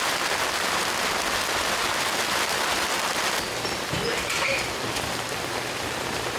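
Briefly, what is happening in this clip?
Steady rain falling, an even hiss.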